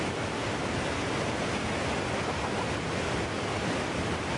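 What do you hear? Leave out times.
Rain-swollen waterfall stream in flood: a loud, steady rush of strong current pouring over the cascades.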